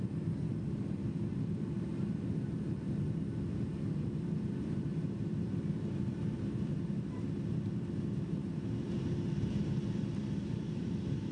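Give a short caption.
Boeing 757-200 cabin noise during the climb after takeoff: a loud, steady rumble of jet engines and airflow with a low hum.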